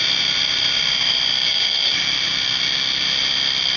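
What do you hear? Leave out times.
Hydraulic rescue tool (jaws of life) and its power unit running steadily with a continuous high-pitched whine as firefighters work the tool on an SUV's door.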